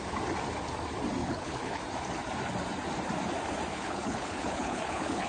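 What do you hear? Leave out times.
Running water rushing steadily, like a stream or a channel.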